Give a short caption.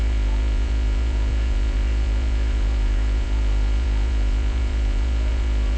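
Steady electrical mains hum: a low drone with a thin buzz of overtones above it, unchanging in level.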